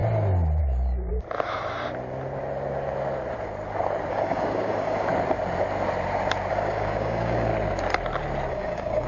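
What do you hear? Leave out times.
Lada Niva 4x4 engines revving up and falling back again and again as the cars churn through deep mud ruts, over a steady rushing noise.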